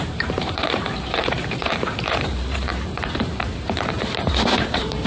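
A cat biting and chewing on something: a run of small, irregular crunches and clicks.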